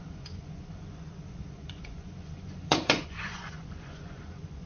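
A sheet of stiff gasket paper and a plastic bag being handled: a few faint ticks, then a brief crackling rustle about three seconds in, over a faint low hum.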